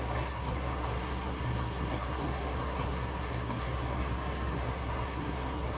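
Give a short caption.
Steady, unbroken low hum and hiss of a gas stove burner running under a pot of simmering stew.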